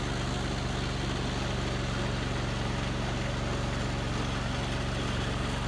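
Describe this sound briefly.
Firewood processor's 14 hp Kohler engine running steadily, driving the hydraulics.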